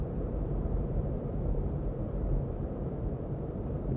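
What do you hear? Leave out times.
Hyundai Veloster N's 2.0-litre turbocharged four-cylinder engine and exhaust running steadily at a constant cruise, mixed with road noise, heard from inside the cabin. The sound is a deep, even rumble with no revving.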